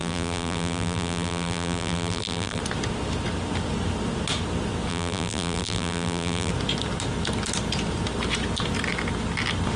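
Scattered light plastic clicks and ticks as an Asus TUF FX504 laptop's motherboard is wiggled loose from its plastic palm rest chassis, with one sharper click about four and a half seconds in and a quick cluster near the end, over a low steady hum.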